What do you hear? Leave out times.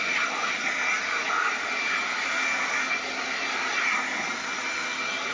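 Blower blowing air through a hose nozzle into the condenser coil fins to clear out loosened dust.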